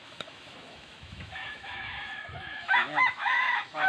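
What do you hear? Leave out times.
A rooster crowing.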